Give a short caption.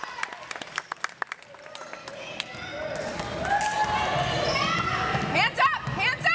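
Basketball bouncing on a hardwood gym floor in a large echoing hall, with many spectators' and players' voices shouting at once.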